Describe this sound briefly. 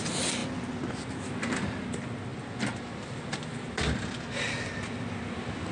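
Handling noise from a phone camera being carried about.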